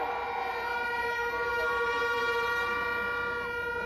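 A horn sounded in one long, steady note for about four seconds over the noise of a crowd, with a second, wavering tone above it for the first couple of seconds.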